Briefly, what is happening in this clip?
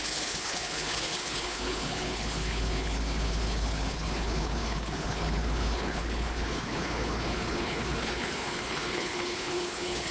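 West Midlands Railway diesel multiple-unit trains running past the platform.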